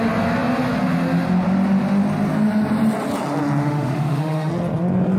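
Several folk-race cars' engines revving together as the pack accelerates away down a gravel track. There are a few overlapping engine notes that hold and then shift in pitch partway through.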